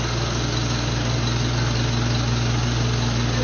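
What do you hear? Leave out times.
A truck engine idling steadily.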